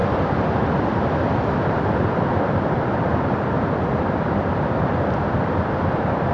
Kinsealy, Vent des de l Interior
Wind from Inside